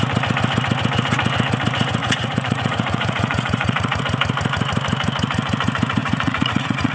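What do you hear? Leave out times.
Single-cylinder diesel engine of a two-wheel walking tractor running under load as it pulls a loaded trailer, with a steady rapid beat of firing strokes.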